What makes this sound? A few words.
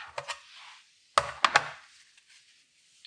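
scissors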